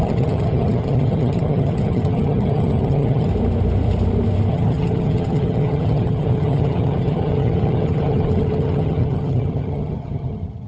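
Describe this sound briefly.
Cessna 150's Continental O-200 four-cylinder air-cooled engine running with the propeller turning on the ground.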